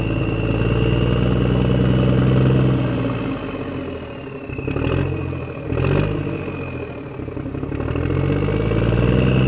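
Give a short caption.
Tractor engine revving up and easing off in long swells over a steady high whine.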